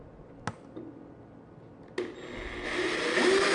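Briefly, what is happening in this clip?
A couple of sharp clicks.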